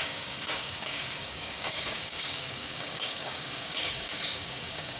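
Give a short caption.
Diced vegetables sizzling in hot oil in a large metal kadai.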